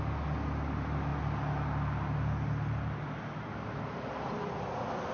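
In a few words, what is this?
traffic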